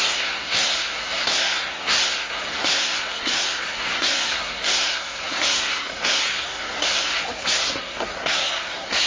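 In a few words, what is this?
steam locomotive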